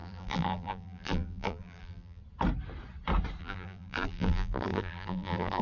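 Irregular clicks and light knocks, about ten of them, of a plastic interior trim piece being handled and set against the car's body.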